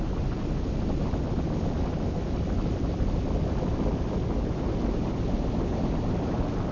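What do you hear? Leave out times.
Experimental noise-drone soundtrack: a dense, low rumbling wash with no clear notes.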